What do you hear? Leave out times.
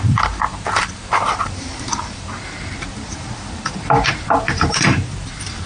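Small clicks and scrapes of a wooden shim and a socket's metal mounting frame being worked into a flush-mounted wall box in the plaster.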